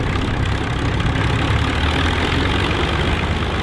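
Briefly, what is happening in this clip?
An Avro Lancaster bomber's Rolls-Royce Merlin V12 engines running at idle on the ground, with a steady deep drone.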